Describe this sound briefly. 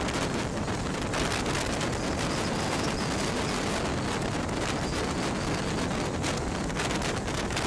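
A Bullnose Morris open tourer driving along, its engine running under heavy wind buffeting on the microphone.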